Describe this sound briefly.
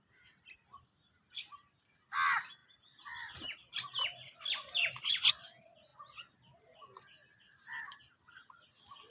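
A flock of house crows and mynas calling in short, harsh bursts at a food bowl, with wing flaps as birds jostle and fly up.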